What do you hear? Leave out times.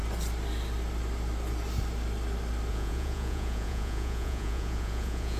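Steady low background hum with handling noise as two plastic handheld radios are turned over in the hands.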